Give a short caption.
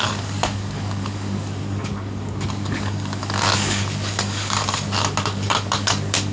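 Handling noise of a phone being carried around: irregular scratches, rubs and clicks, over a steady low hum.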